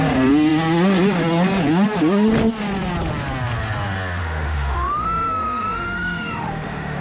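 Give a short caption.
Dirt bike engine revving hard up and down, the uncontrolled throttle of a whiskey-throttle crash.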